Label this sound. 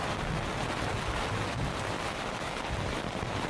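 rain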